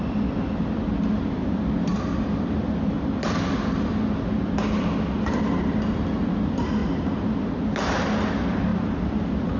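Badminton rackets striking a shuttlecock in a fast rally: a string of sharp pops, the loudest about eight seconds in and echoing through the gym hall. A steady low hum runs underneath.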